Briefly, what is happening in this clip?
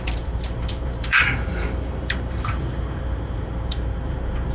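Scattered small clicks and taps of fingers working the metal Tune-o-matic bridge of a Les Paul-style electric guitar, adjusting it to raise the string height with the strings slackened.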